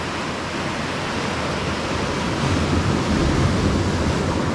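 Sea waves washing on the shore, mixed with wind on the microphone: a steady rushing noise that swells louder for a couple of seconds about three seconds in.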